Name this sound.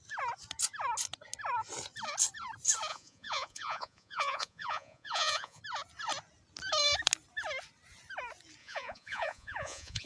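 partridge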